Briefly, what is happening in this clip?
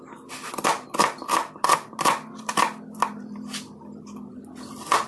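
Kitchen knife slicing a red onion on a cutting board.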